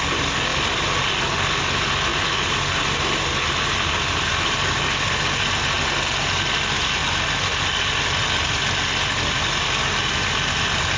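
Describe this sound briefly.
A steady mechanical drone with a low hum, like a motor or engine running, unchanging throughout.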